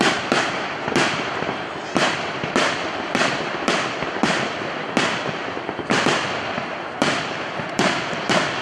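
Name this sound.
fireworks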